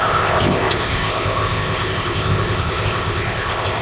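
Kubota M6040 SU tractor's diesel engine running steadily, a constant low hum with a few faint clicks over it.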